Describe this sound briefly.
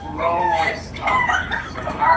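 A child laughing and squealing in short, high vocal bursts.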